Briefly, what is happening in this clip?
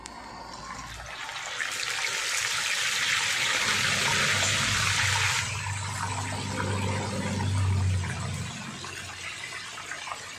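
Whole flour-coated tilapia deep-frying in a wok of hot oil.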